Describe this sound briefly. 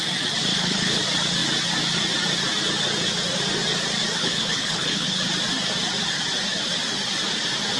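Steady high-pitched drone of insects in the trees, unbroken and unchanging, with a faint low hum beneath.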